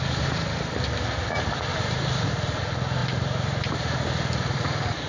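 Pot of water boiling hard over a wood fire, a steady bubbling hiss. A few short sharp clicks come over it, the loudest about a second in.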